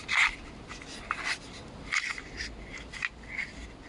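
Car keys and a flip-key fob handled in the hand: a scatter of light clicks and small rattles, the sharpest about two seconds in.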